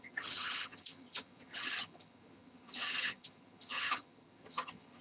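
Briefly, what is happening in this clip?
Thread being pulled through the stitching holes of paper signatures during coptic stitching.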